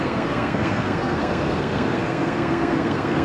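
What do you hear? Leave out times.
Engine and road noise of a moving car heard from inside the cabin: a steady rumble.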